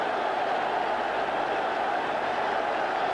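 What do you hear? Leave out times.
Stadium crowd cheering a goal, a steady, even roar.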